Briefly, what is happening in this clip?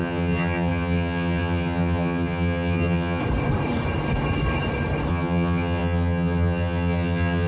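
Metal lathe taking a facing cut across the steel friction face of a clutch flywheel.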